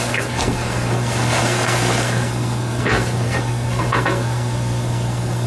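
Handling noises on a workbench: light clicks and rustling, then two sharper knocks about three and four seconds in, over a steady low electrical hum.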